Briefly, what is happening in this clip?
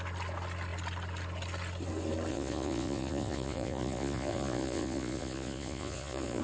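Pressure washer jet blasting into wet mud and gravel, a steady rushing spray over a low, even hum.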